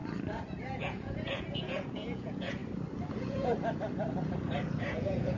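Indistinct chatter of several people talking at once, over a steady low hum.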